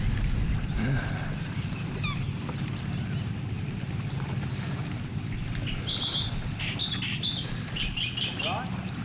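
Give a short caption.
Steady low rumble of wind and water around a kayak on a lake.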